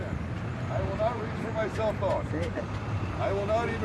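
Road traffic on a city street, a steady low rumble, with indistinct voices of people nearby a few times.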